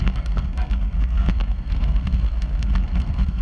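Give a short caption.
A vehicle engine running steadily with a deep, continuous rumble as it drives along a dirt road.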